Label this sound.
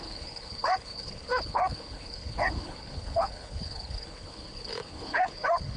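animal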